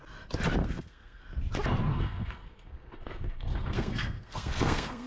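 A trick scooter and rider bouncing on a trampoline: a sharp thud about half a second in, then two longer stretches of heavy thumping and rushing noise as the mat is hit and the scooter swung.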